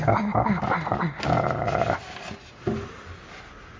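Excited human voices: short exclamations or laughter for about the first two seconds, then much quieter.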